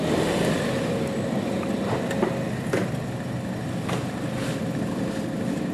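Car engine idling steadily, with a few short clicks partway through as the driver's door is opened.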